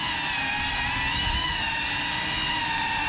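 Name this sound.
drone motors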